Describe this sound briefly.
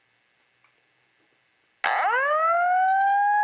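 An Edwards/EST Integrity 757 speaker/strobe, on its 1-watt tap, sounds the alert tones of a Simplex voice-evacuation message.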